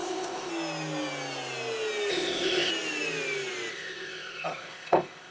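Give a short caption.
Table-mounted router cutting a circle through a pine board on a pivot jig, its high motor whine loaded by rough cutting noise.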